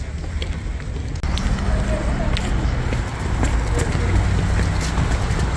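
Outdoor ambience on a phone microphone: a steady low rumble of wind buffeting the mic, with faint voices and footsteps of people walking on paving. The level jumps up abruptly about a second in.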